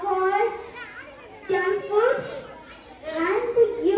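Speech only: a young girl's voice speaking into a microphone, in short phrases with brief pauses.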